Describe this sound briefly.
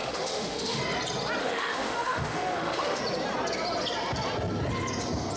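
Basketball game in a large gym: a basketball bouncing on the court, with players' and spectators' voices throughout, echoing in the hall.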